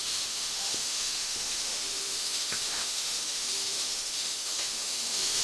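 Pressure cooker hissing steadily as steam escapes from its valve, with a few faint clicks.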